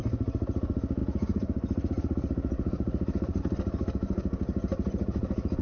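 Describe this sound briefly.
Single-cylinder Suzuki dirt bike engine running at low trail speed, close to the microphone.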